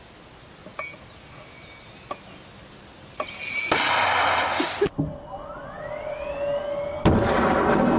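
82mm mortar firing weakly: a sharp bang about three and a half seconds in with a second-long rush of noise, the round going only about four feet. Then a rising whistle and a second, louder bang near the end, followed by a long rush of noise.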